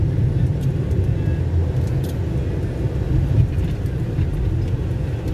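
Steady low rumble of a car driving, engine and road noise, heard from inside the cabin.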